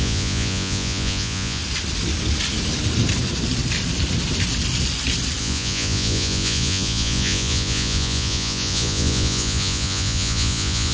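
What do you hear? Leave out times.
Steady rain falling on wet ground and runoff water, with a steady low rumble underneath.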